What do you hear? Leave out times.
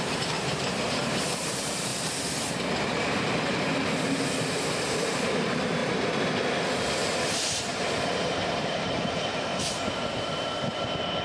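LMS Class 5MT 'Black Five' 4-6-0 steam locomotive running slowly past with its coaches, wheels clattering over rail joints and pointwork.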